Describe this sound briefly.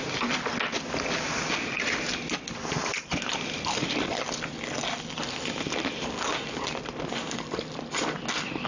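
Close-miked biting and chewing of crisp-battered fried chicken: a steady run of small crackles from the crust, broken by a few sharper crunches.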